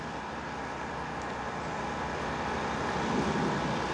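Steady outdoor background noise, a low rumble with hiss, slowly getting louder.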